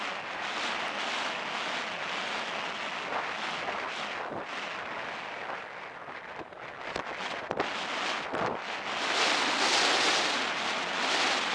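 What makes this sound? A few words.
wind noise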